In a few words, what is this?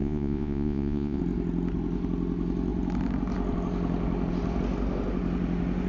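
motorcycle engine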